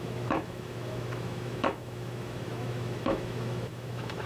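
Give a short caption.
Hard plastic toy figurines tapping and clicking on a tabletop as a hand moves them, about seven short scattered taps over a faint steady hum.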